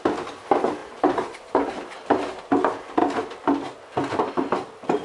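Footsteps going down a flight of stairs, about two steps a second.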